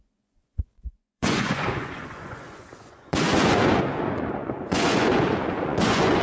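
Aerial firework shells bursting in the sky, four sudden bangs about a second and a half apart, each trailing off in a long fading rush of noise.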